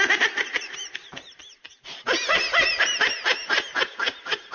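High-pitched laughter in rapid, short pulses, fading briefly about one and a half seconds in, then starting again.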